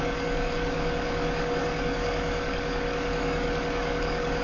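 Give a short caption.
A couple of sharp knocks.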